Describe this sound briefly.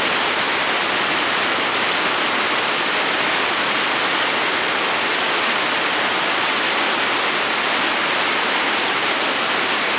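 Steady, even hiss, like rushing water, with no distinct events.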